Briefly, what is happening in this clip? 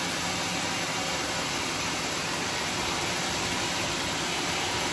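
Band sawmill blade ripping lengthwise through a thick teak beam, a steady saw-and-motor noise that runs on without a break.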